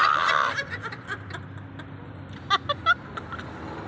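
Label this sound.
laughter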